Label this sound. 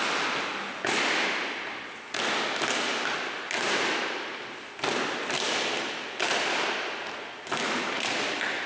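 boot stamps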